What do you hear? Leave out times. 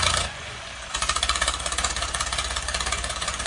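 Loud diesel tractor engines running hard under load in a tractor tug-of-war, the John Deere 5050 D straining against the other tractor.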